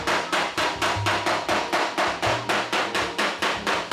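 Steel body hammer making nice, firm little taps on the welded sheet-metal seam of a Chevelle body panel, a steady run of about four sharp taps a second. The tapping knocks down a high spot that panel fitting and the welding raised in the metal.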